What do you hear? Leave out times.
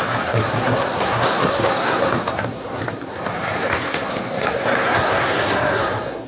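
Hornby APT power car chassis with its Ringfield motor running along 00 gauge track.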